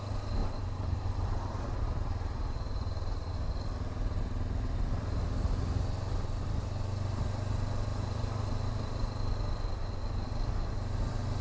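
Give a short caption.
Honda CB500X's parallel-twin engine running steadily at low road speed, heard from on board the motorcycle, with a rush of air noise over it.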